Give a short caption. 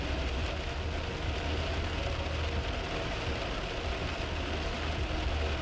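A car driving in a heavy downpour, heard from inside the cabin: a steady low engine and road rumble with rain hissing on the windscreen and wet road.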